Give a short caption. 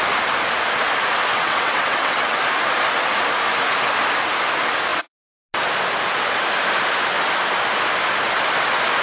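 Heavy rain in a steady downpour, with runoff pouring off the roof edges.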